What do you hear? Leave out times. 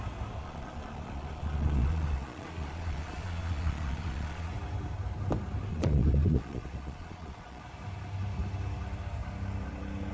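Chevrolet Silverado 2500 HD's 6.6-litre Duramax V8 turbo-diesel idling with a steady low rumble.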